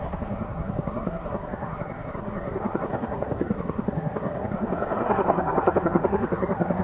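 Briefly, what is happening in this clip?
Boeing CH-47 Chinook tandem-rotor helicopter flying past, its rotors making a steady, rapid chop.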